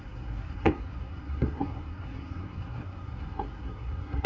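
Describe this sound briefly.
Scattered clicks and knocks, about ten in all, as a statue's aluminium support pole is turned in its base to key it into place, over a low steady hum.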